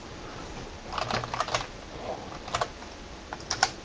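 Typing on a computer keyboard: a handful of separate keystrokes in irregular groups, entering a short file name.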